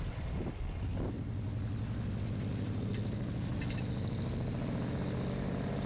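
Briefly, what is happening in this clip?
Heavy-haul semi truck's diesel engine pulling a loaded lowboy trailer close by, a steady deep drone throughout. Late on comes one short, sharp hiss of air from the brakes.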